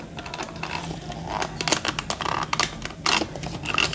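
Hands prying the ABS-plastic back cover off a toy robot figure's battery compartment: a run of small plastic clicks, creaks and scrapes, with a sharp snap near the end.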